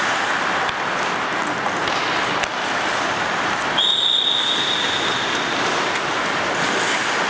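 Hockey practice on an ice rink: skates scraping across the ice, with an occasional knock of stick or puck. About halfway through a steady high-pitched tone starts sharply and holds for about two seconds.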